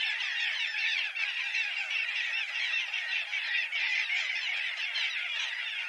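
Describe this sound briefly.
A colony of little gulls calling: a dense, unbroken chatter of many short overlapping calls.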